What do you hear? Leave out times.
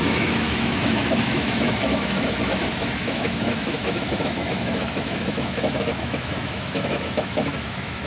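A vehicle's engine running with road noise as it drives up a rough road, slowly getting quieter.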